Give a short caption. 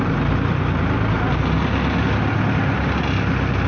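Heavy diesel engine of a mobile crane running steadily as it holds a lifted rebar mesh, with a steady low hum.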